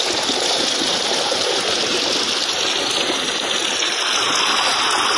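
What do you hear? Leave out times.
A shallow rocky stream running steadily.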